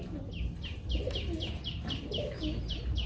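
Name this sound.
rooster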